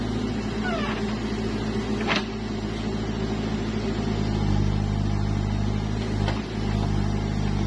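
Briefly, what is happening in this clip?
Case backhoe loader's diesel engine running steadily while the backhoe arm digs. Sharp knocks from the bucket and boom come a few times, and a few short high squeaks.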